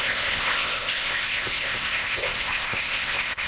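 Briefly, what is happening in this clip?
Whole fish frying in hot oil in a steel wok, with a steady sizzle as they are turned in the pan.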